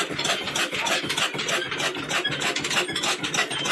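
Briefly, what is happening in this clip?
Old diesel oil engine with a large flywheel running steadily on its belt drive, its firing making a fast, even beat.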